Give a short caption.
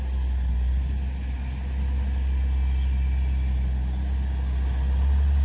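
Heavily loaded Hino cargo truck's diesel engine pulling slowly uphill.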